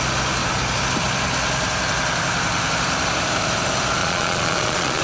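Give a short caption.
John Deere tractor's diesel engine running steadily, growing gradually louder.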